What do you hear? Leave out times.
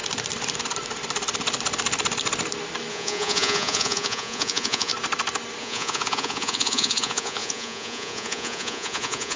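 A metal spoon scraping the scales off a whole mangrove snapper on a plastic cutting board.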